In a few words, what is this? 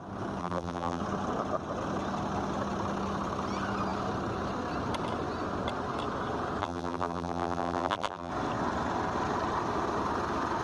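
tractor engine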